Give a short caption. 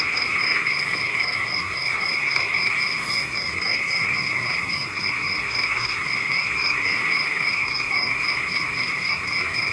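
A steady chorus of calling frogs.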